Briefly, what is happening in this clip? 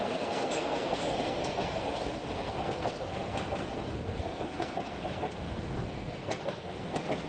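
Container freight train's wagons running past close by: a continuous rumble and rattle, with wheels clicking steadily over the rail joints.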